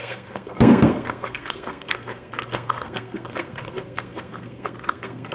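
Close-miked eating sounds of a person chewing a mouthful of teriyaki yaki udon. A sharp, louder mouth sound comes about a second in, then many small irregular clicks of chewing, the kind of eating sound mukbang viewers like to hear.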